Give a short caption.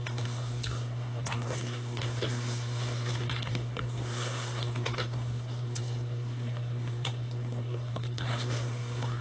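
Mouth sounds of a person sucking and chewing a mouthful of Warheads sour hard candies.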